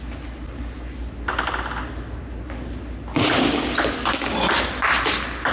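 Table tennis rally: the plastic ball struck by the paddles and bouncing on the table, sharp clicks a few each second with one short high squeak, starting about three seconds in after quiet hall tone and a few soft taps.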